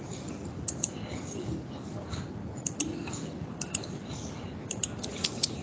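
Clicking at a computer: several sharp clicks, mostly in quick pairs, over a low steady hum.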